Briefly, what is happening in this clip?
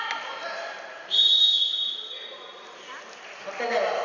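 Indoor sports-hall ambience with a mix of onlookers' voices and scattered thuds.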